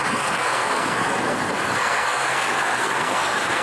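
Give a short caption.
F/A-18 Hornet fighter jets' twin turbofan engines on landing approach.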